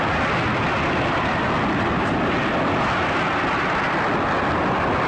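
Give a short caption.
Boeing 727 jet engines running loud and steady as the airliner rolls down the runway after touchdown.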